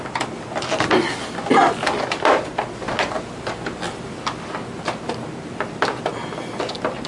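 Plastic case clips of a Gateway ZX4300 computer housing clicking and snapping as the case is pried apart along its seam. The clicks are irregular and sharp, the loudest about one and a half seconds in, with fainter ones later.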